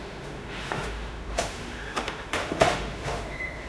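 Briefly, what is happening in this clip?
Handling noise from a zippered hard-shell GoPro camera case: rubbing and rasping as the zipper is worked open, with several short knocks as the case is set against the wooden floor.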